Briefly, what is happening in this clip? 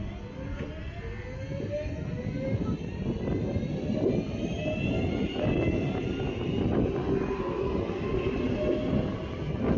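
Class 323 electric multiple unit accelerating away from the platform: its traction motors give a series of rising whines, one after another, over the rumble of the passing coaches. A few sharp knocks from the wheels come as the train picks up speed.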